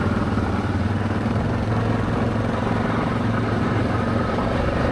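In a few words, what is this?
ATV engine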